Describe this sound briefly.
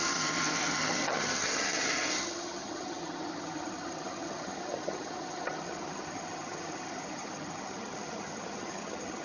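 Sliding table saw blade cutting through a piece of wood held in a jig.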